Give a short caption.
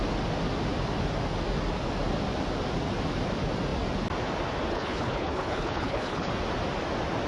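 Mountain stream rushing over rocks, a steady loud wash of water.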